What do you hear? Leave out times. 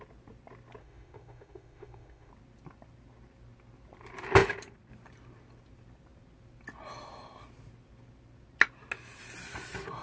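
Sipping through a straw from a foam cup.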